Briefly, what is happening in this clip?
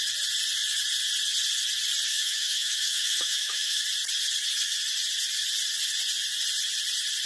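Brown cicada singing.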